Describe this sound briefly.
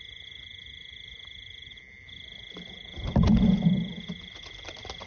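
A steady high two-tone drone.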